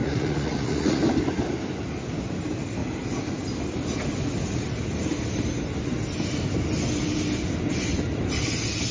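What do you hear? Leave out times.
Electric commuter trains rolling past on the tracks at a junction, with a steady rumble and wheels clacking over rail joints and points.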